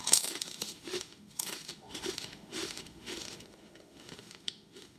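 Plastic chip bag crinkling as a hand rummages in it, mixed with close crunching and chewing of chips, in a string of short, uneven bursts.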